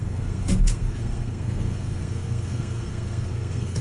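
A door shutting about a second in, a short low thud with a sharp double click of the latch, which the access-control system logs as the held-open door restored. A steady low electrical hum underneath, and a faint click near the end.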